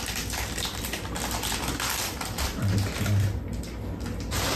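Thin plastic sandwich wrapper crinkling and crackling as it is torn open and peeled off the sandwich, dying down after about three and a half seconds.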